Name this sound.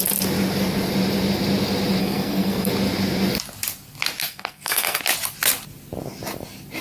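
plastic packaging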